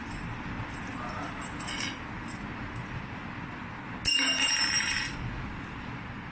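Small 12V DC solenoid cabinet lock's spring latch snapping on its hooked metal catch about four seconds in: one sharp metal click that rings briefly. Before it, a few faint clicks and taps of the metal lock parts being handled.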